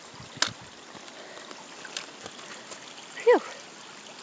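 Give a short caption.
Small mountain stream running over rocks in a steady trickling rush, with sharp clicks and knocks scattered through from footsteps on the wet rock.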